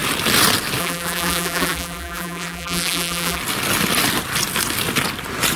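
Dry fallen leaves rustling and crinkling in irregular bursts as a hand rummages through the leaf litter around mushrooms, the loudest burst a little under half a second in.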